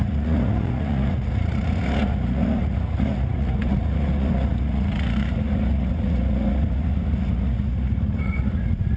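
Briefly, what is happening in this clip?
ATV engine running hard on board the machine, its pitch rising and falling as the throttle opens and closes, with occasional knocks and clatter from the machine going over bumps.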